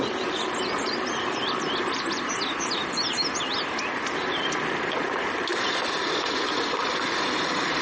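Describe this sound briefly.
Steady sound of a Norfolk & Western No. 475 steam train rolling away.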